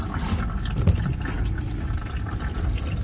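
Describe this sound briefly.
Used motor oil dripping and trickling from an upside-down oil filter into a drain pan.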